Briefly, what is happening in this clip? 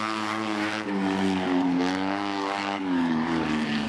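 Fiat 126p rally car's air-cooled two-cylinder engine driven hard, its revs climbing and falling over and over as it accelerates, shifts and lifts for corners, with a few abrupt breaks.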